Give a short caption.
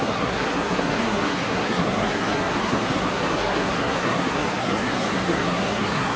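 Kanarra Creek running high and fast over rocks: a loud, steady rush of whitewater.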